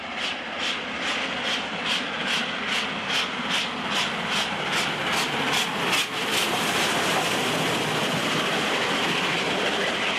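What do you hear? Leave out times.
LNER A4 Pacific 60009's three-cylinder engine working hard as it approaches and passes: a regular exhaust beat grows louder and quicker.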